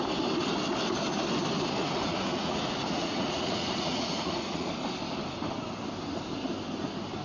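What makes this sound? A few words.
steam locomotive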